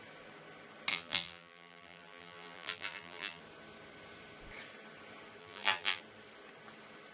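Sharp metal clinks and taps from a cutter change on a milling machine spindle, as a 16 mm carbide ball-nose end mill is fitted: about seven clicks in three small groups, over a steady low hum.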